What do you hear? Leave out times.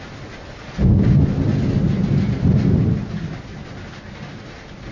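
Thunderstorm.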